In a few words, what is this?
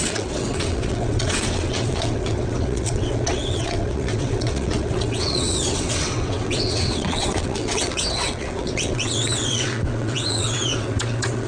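marmoset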